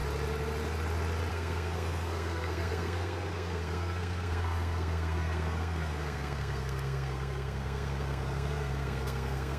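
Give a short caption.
Diesel engine of heavy earthmoving machinery running steadily, its pitch dipping and rising a little now and then as the load changes.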